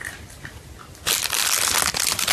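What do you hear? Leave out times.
Clear plastic bag of dog biscuits crinkling as it is handled.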